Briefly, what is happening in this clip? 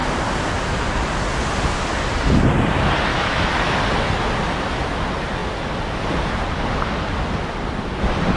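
Steady rush of water from the Skógá river's waterfalls, with wind buffeting the microphone.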